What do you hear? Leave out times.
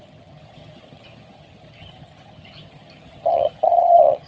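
Spotted dove cooing in repeated rounded phrases.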